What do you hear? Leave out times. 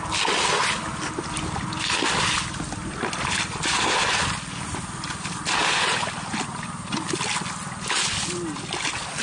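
Muddy water being bailed out of a shallow ditch with a plastic bucket.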